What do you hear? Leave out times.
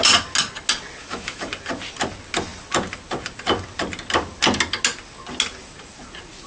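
Irregular bursts of sharp metallic clicks and scrapes as hand tools bite and slip against the spacer on a Datsun 311 Roadster's front wheel spindle.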